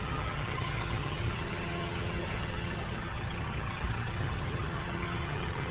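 Off-road 4x4's engine running at low, steady revs as the vehicle crawls over a rutted dirt track, with a thin high whine that rises slightly near the end.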